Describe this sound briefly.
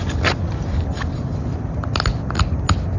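Antler pressure flaker working the edge of a rhyolite point held in a leather pad.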